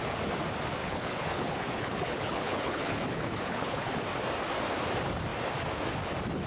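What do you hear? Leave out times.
River rapids rushing over rocks: a loud, steady roar of whitewater.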